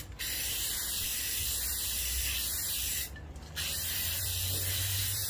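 Aerosol spray paint hissing out of the can in steady bursts as a second coat goes onto plastic car door-handle bezels: a short spurt, a long pass of about three seconds, a brief pause about three seconds in, then spraying again.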